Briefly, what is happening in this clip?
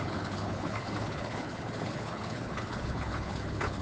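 Tractor engine running steadily under load while towing a TT 8022 mechanical sugar cane planter across a field. Over the engine's drone the planter's moving parts give a continuous irregular clatter of knocks and clicks.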